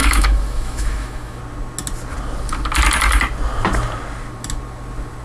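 Computer keyboard typing: a short burst of keystrokes at the start, a few single key taps, and another short burst about two and a half seconds in.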